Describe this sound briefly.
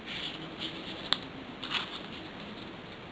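Triangular paper origami modules being handled and slotted onto a ring of paper modules.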